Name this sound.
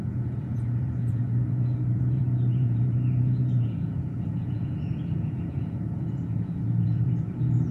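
thunder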